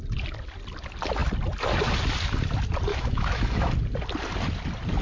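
Bare feet and hands splashing and sloshing through shallow muddy water, irregular and getting busier about a second in, with wind rumbling on the microphone.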